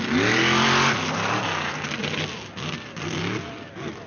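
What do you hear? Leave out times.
Mega truck engine revving hard, pitch surging up and down several times as it runs the dirt course.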